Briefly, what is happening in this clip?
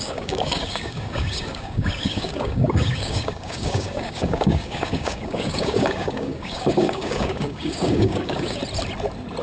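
Sea water lapping and sloshing against the hull of a small drifting boat, with scattered short knocks from handling the rod and reel.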